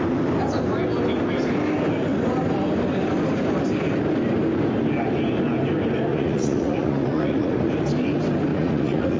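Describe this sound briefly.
A pack of dirt modified race cars with V8 engines running at speed, a loud, steady, unbroken engine drone that echoes in an enclosed arena.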